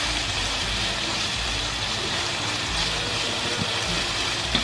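Shredded banana blossom and sliced shallots sizzling steadily in hot oil in a wok, stirred with a spatula that gives a few light scrapes.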